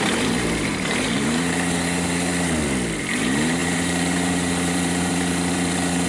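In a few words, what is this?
diesel engine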